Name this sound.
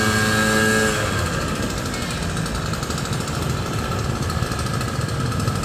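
vehicle engine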